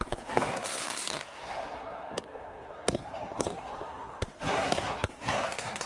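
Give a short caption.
Fireworks display.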